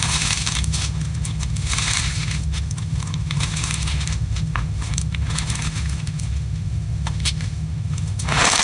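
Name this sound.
slime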